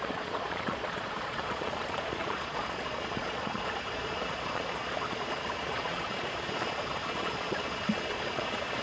埔里鎮成功里, Taiwan - Cicada and stream sounds
Cicada and stream sounds
Zoom H2n MS+XY